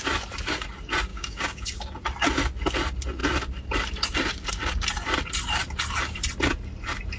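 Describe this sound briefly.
A person chewing and crunching mouthfuls of hard ice cubes close to the microphone: a dense, continuous run of crisp cracks and crunches, with the plastic bag of ice rustling and cubes clinking as more are picked out.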